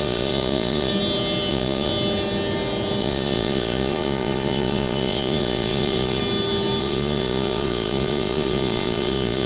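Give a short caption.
HOLZ-HER 7405 Evolution CNC machining centre running: a steady machine hum with several held tones over an even rushing noise, the strongest tone a mid-low drone.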